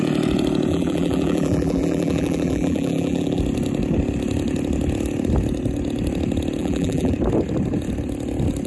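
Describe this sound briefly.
Large-scale RC aerobatic plane's engine idling on the ground with its propeller turning.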